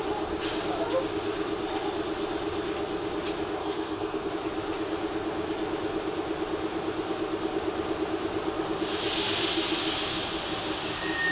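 Nagoya Municipal Subway N3000-series train standing at the platform before departure, heard from inside: its onboard equipment keeps up a rapidly pulsing drone. About eight and a half seconds in there is a sudden burst of air hiss, which settles into a softer steady hiss.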